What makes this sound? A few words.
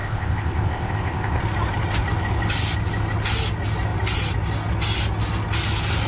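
truck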